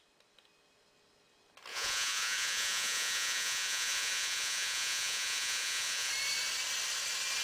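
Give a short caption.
Corded 3/8-inch electric drill spinning a .223 Remington brass case against a hand-held primer pocket uniforming tool, reaming the small rifle primer pocket out to take a large rifle magnum primer. The drill runs in three spells.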